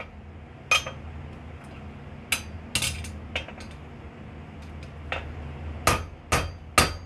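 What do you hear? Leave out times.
Blacksmith's hammer striking hot steel on an anvil.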